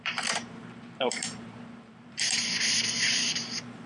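Chalk on a chalkboard: a quick run of three or four sharp taps, then, about two and a half seconds in, a scraping stroke lasting over a second.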